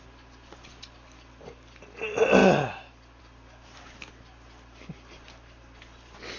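Light, irregular clicks and clinks of a metal pocket watch and its chain being pawed and batted by a cat on a bedspread. About two and a half seconds in comes one short voice sound lasting under a second, with a fainter one near the end.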